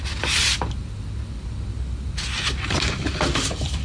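Soft rustling and handling of a paper picture book as it is lowered and its page is handled, with a sharp click about three seconds in.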